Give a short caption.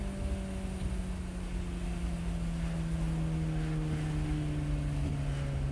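2022 Audi S3's turbocharged 2.0-litre four-cylinder engine winding down off the throttle as the car slows after a full-throttle pull, its note falling slowly and steadily, heard from inside the cabin.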